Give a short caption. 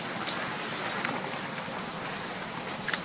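Insect chorus: a steady high-pitched drone that runs on without a break.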